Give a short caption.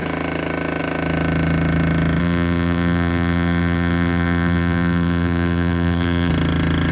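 Jensen 76 toy steam engine running under steam, its fast cylinder beats blending into a steady buzz.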